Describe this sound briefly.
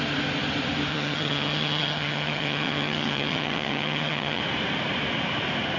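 Sawmill twin circular saw running: a loud, steady machinery din with a low hum.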